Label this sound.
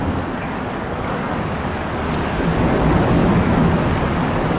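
traffic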